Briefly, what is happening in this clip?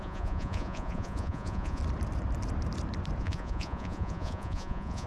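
A calico cat licking a paste treat from a squeeze pouch close to the microphone.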